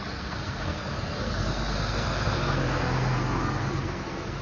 Soundscapes > Urban
Bus moving at 25kmph (1)
Bus moving at 25 Kilometers per hour: Rusty sound of gravel on the road, revving engine, street background sound. Recorded with Samsung galaxy A33 voice recorder. The sound is not processed. Recorded on clear afternoon winter in the Tampere, Finland.
Bus, Street, Traffic